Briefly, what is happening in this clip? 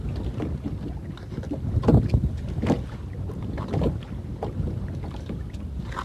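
Wind buffeting the microphone over water sounds around a small fishing boat, with a few scattered knocks and rustles as a fishing net is hauled aboard by hand.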